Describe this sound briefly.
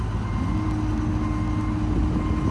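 Heavy diesel engine running steadily as machines move a lifted combine.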